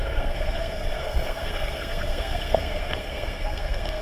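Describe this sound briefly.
Underwater sound picked up by a submerged camera in shallow sea: a low rumble of moving water with a steady hum. Scattered sharp clicks and crackles are heard throughout.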